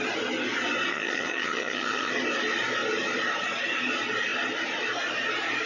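A steady whir with hiss and a faint steady whine, like a small electric blower or motor running without change.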